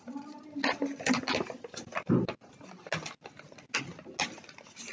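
Sheet of paper being handled and folded: a series of sharp crinkles and creasing crackles, several close together in the first couple of seconds, then a few more spaced apart.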